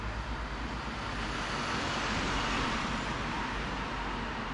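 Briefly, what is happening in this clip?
A road vehicle passing by.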